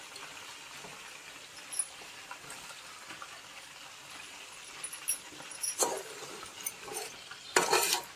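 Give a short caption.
Metal spoon knocking and scraping against a steel bowl and an aluminium pot as marinated chicken is tipped in and stirred into frying masala, over a low steady sizzle.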